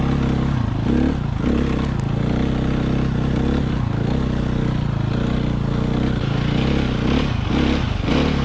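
Dirt bike engine running hard up a snow-covered trail, its revs dipping and picking up again several times with the throttle.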